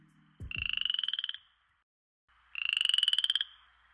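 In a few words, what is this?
trill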